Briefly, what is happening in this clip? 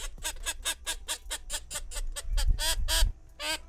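Duck calls.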